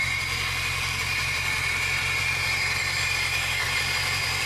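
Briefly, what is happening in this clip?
A built Subaru WRX STI's EJ257 flat-four idling with a lopey cam idle from its new camshafts, under a steady high whistle from its large Garrett turbocharger.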